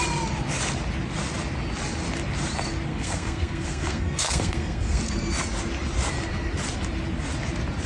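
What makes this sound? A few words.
animal call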